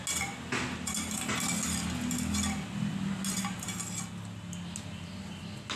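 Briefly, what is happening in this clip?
Steel spoon stirring sugar into warm water in a stainless steel bowl, clinking repeatedly against the bowl's side and base.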